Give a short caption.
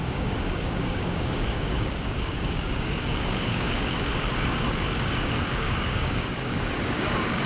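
City street traffic: a steady rumble of engines and passing vehicles.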